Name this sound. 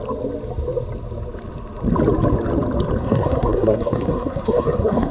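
scuba bubbles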